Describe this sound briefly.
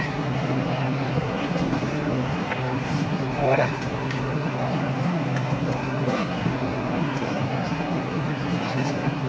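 Steady interior running noise of a JR Hokkaido 789 series electric train at speed: an even low rumble of wheels on rail and car body.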